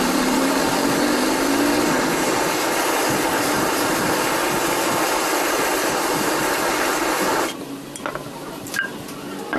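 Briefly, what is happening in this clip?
Butane canister blow torch burning with a steady hiss while heating the hub around a ceiling fan motor's shaft.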